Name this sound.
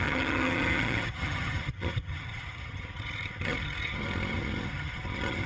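motorcycle engine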